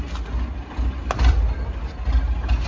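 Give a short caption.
Tractor engine idling with a low, uneven rumble.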